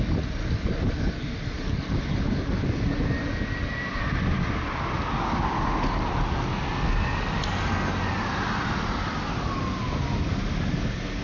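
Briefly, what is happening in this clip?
Wind noise on the microphone of a moving bicycle.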